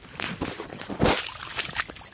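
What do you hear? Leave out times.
Hands digging and squelching in soft wet mud among water plants: irregular wet splats and sloshes.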